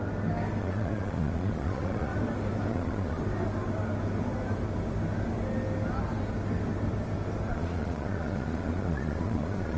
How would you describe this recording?
one minute for this corner: Tkalski prehod